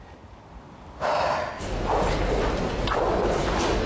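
A woman's heavy sigh, a single breathy exhale about a second in. Then a low steady room hum with a couple of footsteps.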